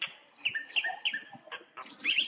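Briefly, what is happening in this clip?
Common (Indian) myna calling and singing: a rapid, varied run of gliding whistles, harsh notes and clicks.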